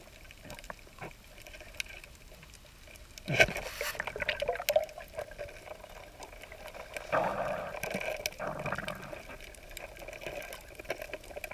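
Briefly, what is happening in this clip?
Underwater sound through a submerged camera: a faint steady wash of water full of scattered sharp clicks and crackles.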